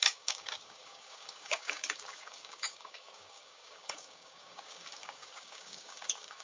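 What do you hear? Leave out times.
Eating steamed red king crab: irregular sharp clicks, taps and crackles of crab shell and metal chopsticks against shell and plates.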